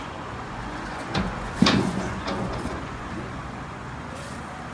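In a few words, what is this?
tandoor lid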